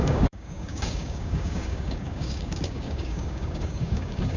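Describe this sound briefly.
Wind rumbling on a phone microphone outdoors, with scattered faint clicks and rustles.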